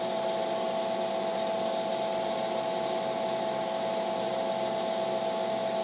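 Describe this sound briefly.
Film projector running: a steady mechanical whir with a constant hum over hiss.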